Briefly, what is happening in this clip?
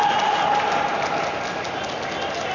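Stadium crowd noise at a field hockey match.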